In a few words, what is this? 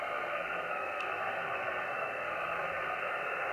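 radio receiver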